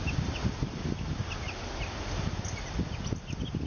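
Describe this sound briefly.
Many short, very high-pitched chirps.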